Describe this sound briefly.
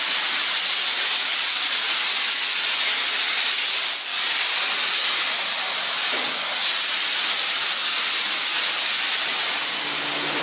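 High-pressure car-wash lance spraying water onto a car's body.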